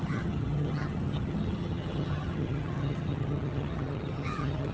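WDP4 diesel locomotive's EMD 16-cylinder two-stroke engine rumbling steadily as it hauls a passenger train at a distance. Birds call in short, repeated calls over it.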